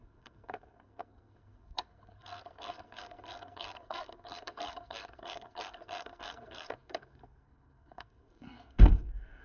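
Hand ratchet wrench clicking as the engine cover bolts are snugged down: a few scattered clicks, then an even run of about four clicks a second for some five seconds. A single heavy thump near the end is the loudest sound.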